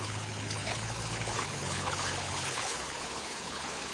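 A motor vehicle's engine running steadily at a low pitch, its note shifting slightly about three seconds in, over the steady rushing of a flooded stream.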